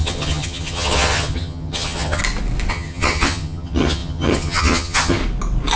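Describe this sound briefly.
Two people biting and chewing crunchy sweet rice cakes topped with white frosting: a dense, irregular run of crisp crunches.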